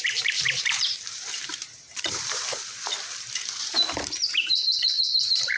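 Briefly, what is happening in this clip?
Birds calling and singing: repeated rapid chirping trills and short high whistles.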